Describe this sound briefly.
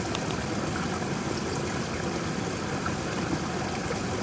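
Steady rushing noise of flowing water, like a nearby stream.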